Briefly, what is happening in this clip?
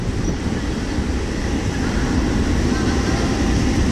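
Mumbai suburban local electric train running into a station, heard from the open doorway: a steady, loud rumble of the wheels and coach on the track.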